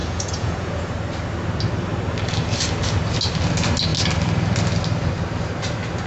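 Spice seeds crackling and popping in hot oil in a kadhai: faint, scattered ticks, thickest about two and a half to four seconds in.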